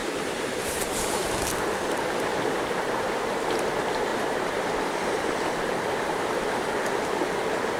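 River water rushing steadily past, an even, unbroken noise.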